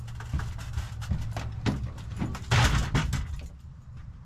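Rummaging in the back of a work van: hard plastic toolboxes and loose parts clattering and knocking in a string of short clicks, with the loudest rattle a little before the middle.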